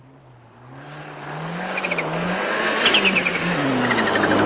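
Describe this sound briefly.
Rally cars passing one after another on a snowy stage, their engines revving hard, pitch climbing through each gear and falling on lifts and shifts. The first is a Ford Fiesta R5. The sound breaks off abruptly a few times as one car's pass gives way to the next.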